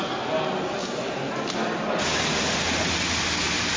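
Indistinct murmur of voices in a large hall. About two seconds in it cuts abruptly to the steady splashing rush of the Fontaine Saint-Michel's cascading water.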